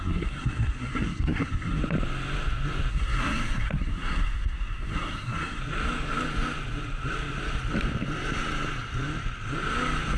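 Car engine revving and running hard as the car is driven across a dry grass field, with heavy wind rumble on the microphone and two sharp knocks a little under two seconds apart.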